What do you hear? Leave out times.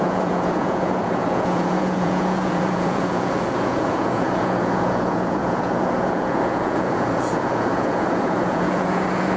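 Steady cabin noise inside a passenger airliner: an even rush of engine and airflow noise with a low steady hum underneath.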